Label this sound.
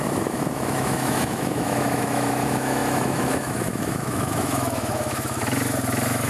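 vehicle engine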